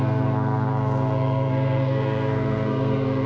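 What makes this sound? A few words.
ship horn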